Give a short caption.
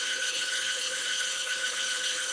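Lego Technic model of a Napier Deltic engine, with 42 cylinders, three crankshafts and geared drive, running under a Lego electric motor: a steady whine from the motor and gearing over the whir of the plastic pistons and cranks.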